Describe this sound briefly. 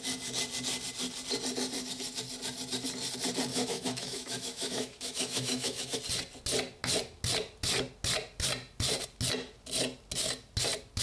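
A hand file scraping back and forth over the rusty steel of an old pickaxe head in quick strokes.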